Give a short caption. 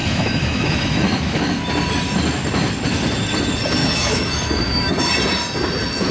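CSX mixed freight train's cars rolling steadily past, wheels rumbling and clicking over the rails, with high-pitched wheel squeal coming and going as the train takes a curve.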